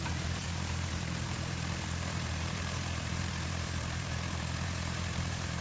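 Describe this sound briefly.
Light aircraft's piston engine and propeller running steadily at idle, close by.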